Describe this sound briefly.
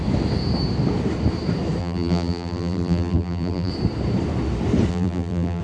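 ICF Medha electric multiple unit (EMU) train running on the rails, a steady rumble with scattered wheel knocks.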